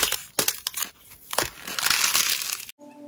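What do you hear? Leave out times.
Dense crunching and crackling as a thick pastel slime with a crusty top is squeezed and kneaded by hand.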